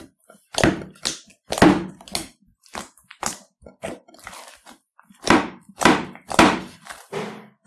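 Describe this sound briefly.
Clear slime loaded with foam beads and Play-Doh being kneaded and squeezed by hand: irregular wet squelches and crackly pops, some much louder than others.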